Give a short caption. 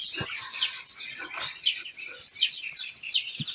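Small birds chirping and singing, many short high calls overlapping.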